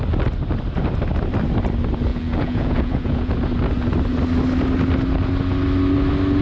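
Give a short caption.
Wind buffeting the microphone of a motorcycle-mounted camera over the steady hum of a Benelli TRK 502X's parallel-twin engine cruising at highway speed, its note rising slightly a few times.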